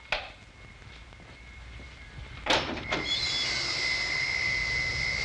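A click near the start, then a door bangs open about three seconds in. The high whine of idling Cessna T-37 jet engines on the flight line comes in loud and holds steady.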